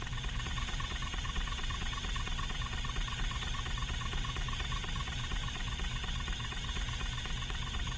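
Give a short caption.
Lapine Titan 3532 hard drive seeking non-stop during a seek test: its band-driven stepper actuator chatters in a rapid, even stream of steps as the heads swing back and forth, over the steady sound of the 3600 RPM spindle.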